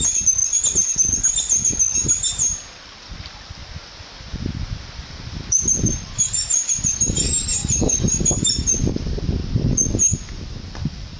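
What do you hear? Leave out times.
Wind buffeting the microphone of a camera carried on a moving bicycle.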